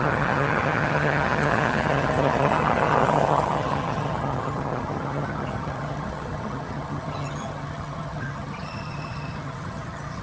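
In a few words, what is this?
car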